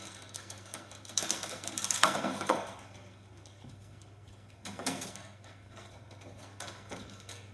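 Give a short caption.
A bolt on a wire rattling and scraping inside an empty plastic diesel fuel tank as the tank is tilted and handled to work the bolt out through the bottom hole.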